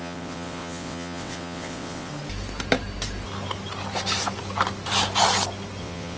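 Paper and cardboard packaging being handled: faint rubbing, a click about three seconds in, then a few louder rustles of paper and cardboard between four and six seconds, over a faint steady hum.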